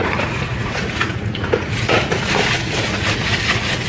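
Packaging being unwrapped by hand: crinkling and rustling wrapping with light clicks and taps, and one sharper click about two seconds in.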